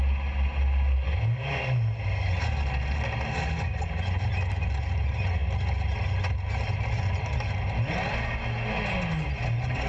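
Golf cart powered by a Suzuki GSX-R 750 inline-four motorcycle engine, driving over sand. The engine runs steadily, revs up about one and a half seconds in, and rises and falls again near the end.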